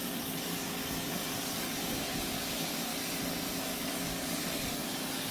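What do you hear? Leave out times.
Stanley 2150 electric pressure washer running steadily, its pump motor humming under the continuous hiss of a turbo-nozzle water jet spraying brick.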